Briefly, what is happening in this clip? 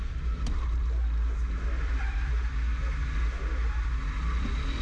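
Toyota JZX100's engine heard from inside the cabin, revving up and down repeatedly while drifting, over a heavy low drone, with the tyres skidding and squealing at times.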